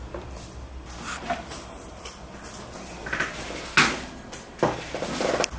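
Metal clanks and a short rattle from a wire pet cage being handled: a sharp knock about three and a half seconds in, then another knock a second later with a brief rattle.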